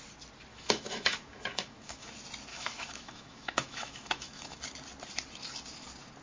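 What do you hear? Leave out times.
Close-miked paper sounds as a small photo print and paper strips are handled, folded, cut and torn: irregular crisp snips, crinkles and rustles.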